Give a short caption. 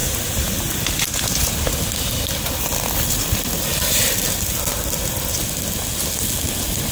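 Small wood fire crackling and hissing under a pot of river shells, with scattered sharp pops.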